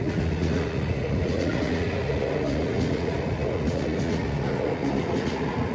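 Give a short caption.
Container freight train's loaded flat wagons rolling past at speed, a loud steady rumble with the wheels clattering over the rails.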